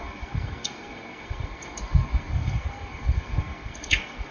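A few sharp computer mouse clicks, about a second in, around two seconds in and near the end, over repeated soft low thumps that are louder than the clicks.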